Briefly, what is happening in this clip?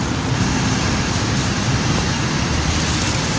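Steady outdoor background noise: an even hiss with a faint low hum underneath and no distinct events.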